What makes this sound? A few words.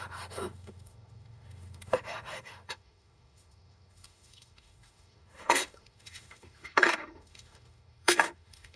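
knife cutting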